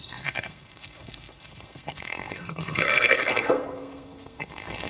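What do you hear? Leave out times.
Zwartbles sheep bleating again and again, about nine separate calls, some with a wavering pitch.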